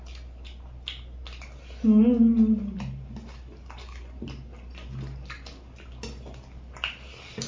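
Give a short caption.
Eating chaat with spoons: many short sharp clicks of spoon on dish and chewing.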